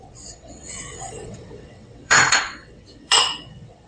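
Kitchen bowls and utensils clinking on a countertop: a soft hiss about half a second in, then two sharp clinks about a second apart, the first about two and a half seconds in.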